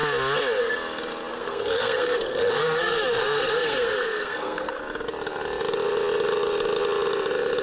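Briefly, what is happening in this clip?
Demon CS 58T 55 cc two-stroke chainsaw, a new saw still on its break-in, running at high revs and cutting into a fresh alder trunk with a full-chisel chain. Its engine pitch drops and recovers several times as the chain works through the wood.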